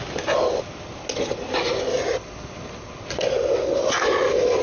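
Plastic spatula scraping soft-serve ice cream out of an ice cream maker's metal bowl: a few faint scraping strokes with light knocks, the longest near the end.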